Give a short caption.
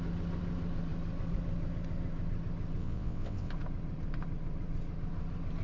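2008 Ford F250 pickup's engine idling steadily, heard from inside the cab.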